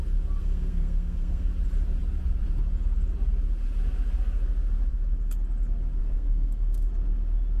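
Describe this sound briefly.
Steady low rumble of an Isuzu Traviz light truck driving along a wet, flooded street, heard from inside the cab, with a few faint clicks.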